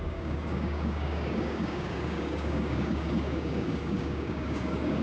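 Diesel locomotive engine running with a steady low drone as trains roll slowly past, with a rumble of wheels on the rails and faint light ticks.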